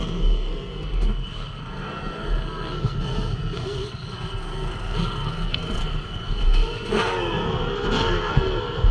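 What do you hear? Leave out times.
Yamaha YZ250 two-stroke motocross bike's engine running at idle with occasional revs, while other motocross bikes rev up and down around the track.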